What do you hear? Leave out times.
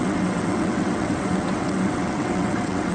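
Steady cabin drone of a Boeing 777-200ER taxiing with its turbofan engines at idle, mixed with the hiss of the cabin air conditioning, heard from inside the cabin. The level holds even throughout, with a few constant hums and no spool-up.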